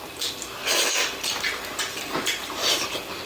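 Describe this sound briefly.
Close mouth sounds of a person eating: chewing and smacking.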